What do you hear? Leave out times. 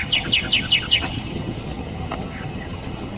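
Steady, high-pitched drone of a forest insect chorus.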